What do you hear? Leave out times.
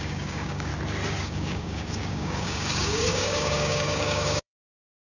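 Wood lathe running steadily with a held whine as the bowl spins under a finishing rag.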